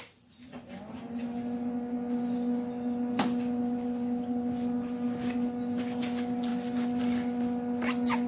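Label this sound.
MIG welder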